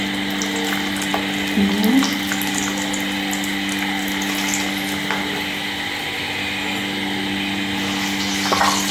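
Cassava vada patties frying in hot coconut oil in a shallow pan: a steady sizzle with fine crackling as the patties are slid in one after another.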